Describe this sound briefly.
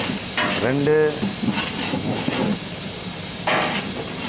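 Chopped onions sizzling in hot oil in a large pot while spoonfuls of ground spice masala are added and stirred in.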